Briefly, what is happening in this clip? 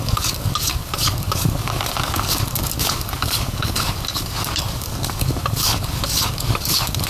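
Wood fire crackling and popping.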